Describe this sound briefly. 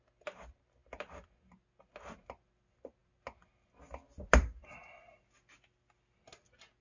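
Scattered small clicks, taps and short scrapes of metal needle-nose pliers working at a vinyl window frame, prying out a staple that holds the fuzzy weather strip in its groove.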